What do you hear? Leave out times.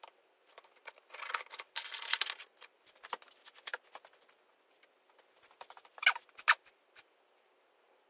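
Small metal parts and hand tools clinking and tapping in irregular sharp clicks as a machine is taken apart by hand.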